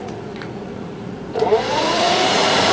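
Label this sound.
computer fan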